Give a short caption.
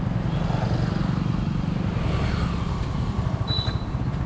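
Yamaha R15 motorcycle's single-cylinder engine running as the bike pulls away and shifts up through the gears, its pitch rising and falling with each gear.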